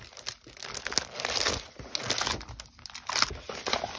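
Paper and plastic packaging crinkling and rustling in irregular bursts, with scattered sharp crackles, as sheets of stickers and paper are handled and pulled out.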